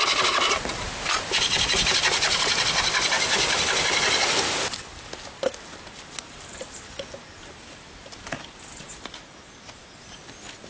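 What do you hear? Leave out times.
A hand tool cutting into a debarked wooden pole makes a loud rasping.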